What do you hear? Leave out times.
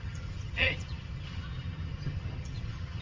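Players' distant shouts.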